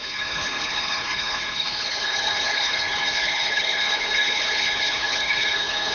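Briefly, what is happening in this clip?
Band saw running steadily, its motor and blade giving a continuous whine with several fixed high tones.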